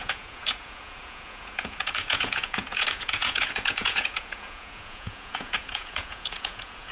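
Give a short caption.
Typing on a computer keyboard in several short bursts of keystrokes, over a steady background hiss.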